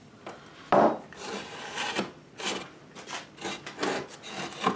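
A sharp wooden knock about a second in, then a string of short scraping and rubbing sounds as the wooden post of a drop-weight impact test rig is shifted about on its wooden base board.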